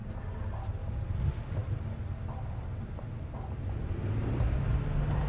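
Car engine sound in the soundtrack of a projection show, a deep rumble that grows louder about three and a half seconds in.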